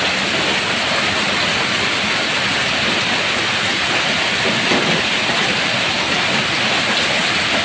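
Steady rain falling, an even hiss with no break. About five seconds in there is one brief soft bump.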